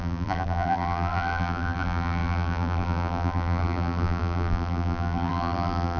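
Radio-control car's motor whining up in pitch as the car accelerates, twice: about half a second in and again near the end, over a steady low rumble.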